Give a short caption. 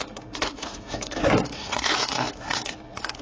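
Crinkling and rustling of a foil trading-card pack being handled and torn open, with the scraping and shuffling of cardboard cards. These come in irregular handling noises with short quiet gaps.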